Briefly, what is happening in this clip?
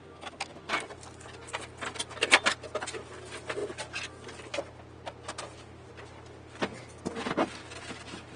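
Hands handling cables and plastic connectors inside an open desktop PC case: irregular clicks, taps and rustles, some sharper and louder than others.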